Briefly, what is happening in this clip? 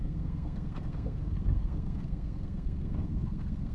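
Small boat drifting on choppy lake water: water lapping against the hull under a low rumble, with scattered light clicks.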